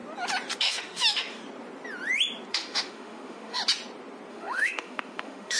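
Male Indian ringneck parakeet giving a string of short, sharp chirps and squawks, with one whistle about two seconds in that dips and then rises, over a steady low background noise.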